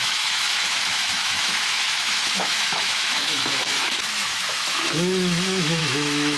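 Food sizzling as it fries in a pan, a steady hiss, with a brief louder clatter about three and a half seconds in and a low voice for a moment about four and a half seconds in.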